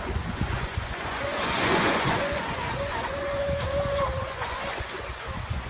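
Small waves washing onto the shore with wind buffeting the microphone, the surf swelling about two seconds in. Over it, a faint whine rises and falls in short spurts: the brushless motor of a Feilun FT012 RC speedboat being throttled out in the waves.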